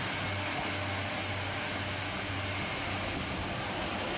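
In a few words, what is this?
diesel train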